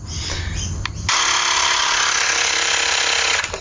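Xiaomi Mi portable air pump (a battery mini compressor) starts about a second in and runs steadily for about two seconds, pumping the blaster's air chamber up to the 20 psi set on its dial, then cuts off abruptly as its sensor finds the set pressure reached.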